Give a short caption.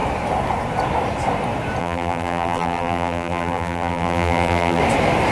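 Cabin running noise of a Taiwan High Speed Rail 700T electric train at speed: a steady rumble and rush heard from inside the passenger car.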